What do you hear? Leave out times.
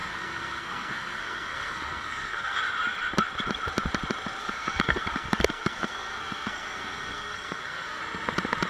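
Onboard sound of a Sodi SR4 rental kart's engine running at racing pace, a steady high drone that wavers slightly in pitch through the corners.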